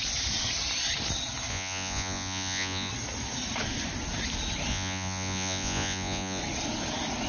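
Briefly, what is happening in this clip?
A steady, high-pitched insect chorus over a low rumble, with a few faint clicks.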